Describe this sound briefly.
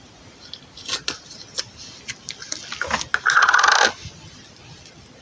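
Slime being squeezed and worked in the hands: scattered small clicks and squishes.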